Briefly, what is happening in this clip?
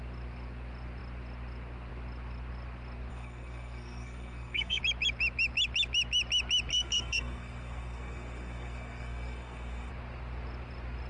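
Osprey calling in two series of rapid whistled chirps.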